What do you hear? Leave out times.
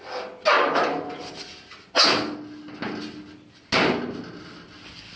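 Loose steel reproduction quarter panel being pushed and flexed into place by hand during a dry fit.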